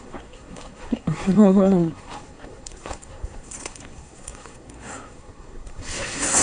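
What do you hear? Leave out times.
Close-miked chewing of a mouthful of spicy silbi kimchi bibimbap, with many small wet mouth clicks and crunches.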